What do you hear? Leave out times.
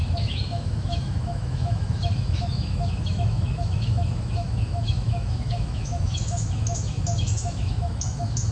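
Outdoor ambience of birds chirping in short scattered calls over a fast, evenly repeated low note and a steady low background rumble.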